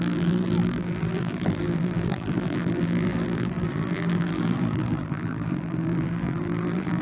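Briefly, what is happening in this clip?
British Touring Car Championship race cars' two-litre turbocharged four-cylinder engines at full throttle as the cars race past one after another. Their pitch climbs again and again through the gears.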